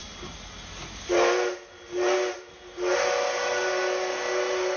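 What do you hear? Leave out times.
DT668, a DT650-class steam locomotive, pulling out of the station with steam hissing and the train rumbling past.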